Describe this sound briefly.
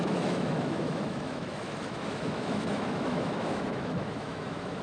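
Sea surf washing onto a sandy beach, with wind blowing across the microphone: a steady rushing noise that swells and eases.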